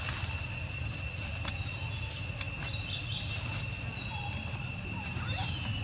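A steady, high-pitched insect drone runs on without a break, with a few short, faint chirps and light clicks over it.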